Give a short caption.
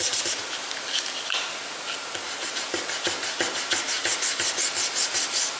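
A drawing tool scribbling on paper.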